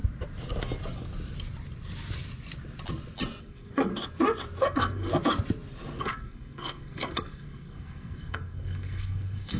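Sharp metal clinks and clanks of tools and steel parts on an old tractor disc, some ringing briefly. A few come around three seconds in, a run follows in the middle, and another run comes near the end.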